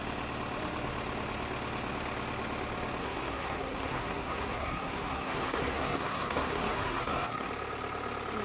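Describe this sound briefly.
New Holland farm tractor's diesel engine running steadily as it pulls a tipping trailer that is unloading clay.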